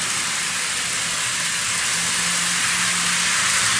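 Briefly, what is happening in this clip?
N gauge model trains running on the layout: a steady hissing whir of wheels on track with a low motor hum.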